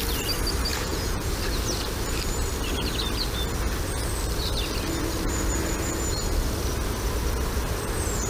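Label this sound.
birds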